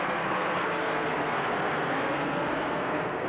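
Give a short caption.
Three Eurofighter Typhoon fighters, each with twin EJ200 turbofans, passing in formation.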